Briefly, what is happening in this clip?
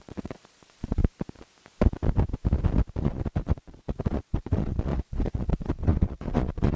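Hiss and choppy crackling from a Kongin KM-208 budget wireless microphone link.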